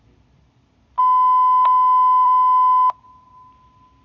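A police dispatch radio alert tone: one steady, high beep lasting about two seconds, starting about a second in and cutting off abruptly, with a faint trace of the tone lingering after it. It marks the start of the last-call broadcast.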